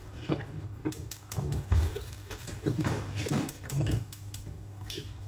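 Light kitchen clatter: scattered short clicks and knocks of dishes and utensils being handled, over a steady low hum.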